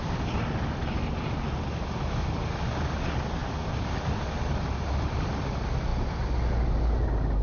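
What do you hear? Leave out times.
Car driving along a country road.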